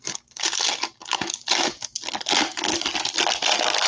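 Foil wrapper of a 2020 Donruss football card pack being torn open and crinkled by hand, a run of irregular crackles and rips.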